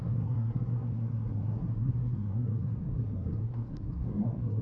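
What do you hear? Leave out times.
In-cabin engine and road noise of an Abarth 695 Ferrari edition.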